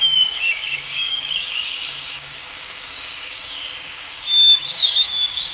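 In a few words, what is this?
animal call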